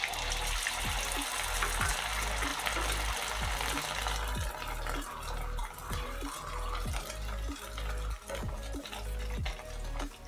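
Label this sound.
frying egg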